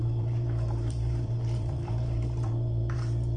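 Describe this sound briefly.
A wire whisk stirs a thick cream, milk and gelatin-cube mixture in a plastic bowl, with a few light taps of the whisk against the bowl. A steady low hum runs underneath.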